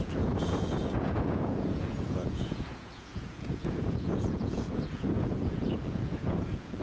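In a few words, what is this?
wind noise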